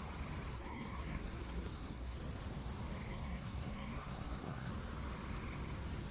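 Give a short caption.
Night insect chorus: crickets and other insects trilling steadily at high pitch, one of them calling in a fast, even pulse. A low, steady rumble runs underneath.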